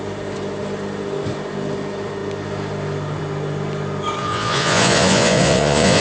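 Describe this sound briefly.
Industrial single-needle sewing machine stitching a folded hem in cotton fabric.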